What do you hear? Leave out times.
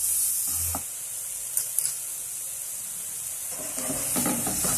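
Sliced leeks sizzling in melted margarine in a pan while a wooden spoon stirs them, scraping and knocking against the pan.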